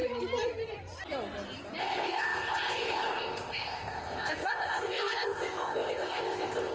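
Young women talking and chatting in a room, several voices overlapping.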